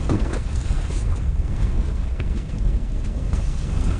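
Wind buffeting the microphone, a steady low rumble, over the wash of choppy open water.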